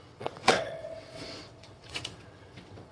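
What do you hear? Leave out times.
Metal catch pole being handled: scattered clicks and knocks.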